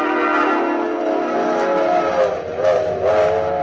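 Orchestral brass holding a long chord of several notes, which shifts and wavers in pitch in its second half.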